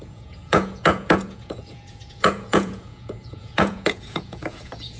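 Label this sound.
angle grinder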